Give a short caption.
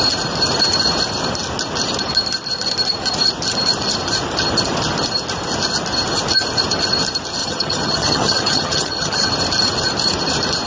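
Close-up ASMR hand sounds: hands and fingers rubbing and scratching, with quick taps on a small clear container.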